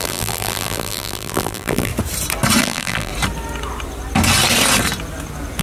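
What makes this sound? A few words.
charcoal lid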